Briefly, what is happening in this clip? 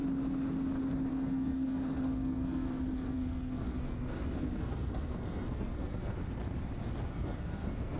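Honda CBR600RR inline-four engine running at a steady speed under heavy wind noise on the microphone.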